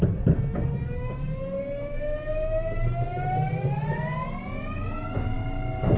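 Mitsubishi IGBT VVVF inverter of a Kintetsu 9820 series electric train whining as the train accelerates: a rising tone climbs steadily for about four seconds, then settles into steadier tones, over a low running rumble. Two knocks come just after the start, and another comes near the end.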